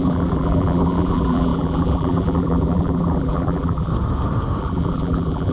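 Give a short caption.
2017 KTM EXC 300 two-stroke enduro engine under riding load, revving up through and falling back again and again as the throttle is worked.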